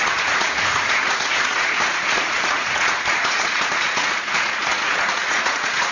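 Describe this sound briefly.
A full-house audience applauding steadily, a dense wash of many hands clapping.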